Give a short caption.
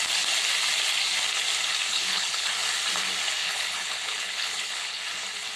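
Ginger-garlic paste sizzling in hot oil in a kadhai, stirred with a spatula.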